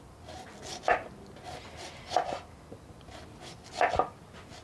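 Kitchen knife slicing a white onion into rings on a wooden cutting board: a sharp knock of the blade on the board roughly every second and a half, three times, the last one doubled.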